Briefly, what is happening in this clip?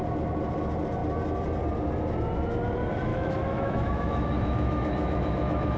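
Class 66 diesel-electric locomotive's EMD two-stroke V12 engine heard from inside the cab, running steadily.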